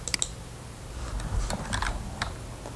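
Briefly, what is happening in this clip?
Computer keyboard and mouse clicks: a few scattered keystrokes.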